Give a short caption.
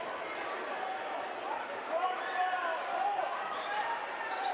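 Basketball game in a gym: a steady din of crowd voices and shouting, with the ball bouncing on the hardwood court and short sharp knocks scattered throughout.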